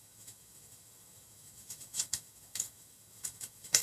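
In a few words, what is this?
tape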